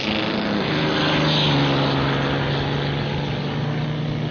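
Racing car engines running at speed, a steady drone whose pitch steps up slightly about half a second in and then holds.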